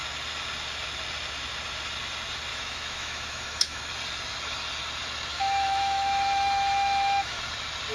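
Native American flute played to check its tuning: one clear note held for about two seconds, then a run of notes stepping up the scale near the end. Under it is a steady hiss from the fire used to heat the hole-burning rod, with a single sharp click about three and a half seconds in.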